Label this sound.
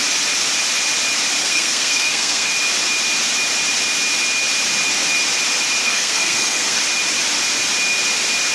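factory machinery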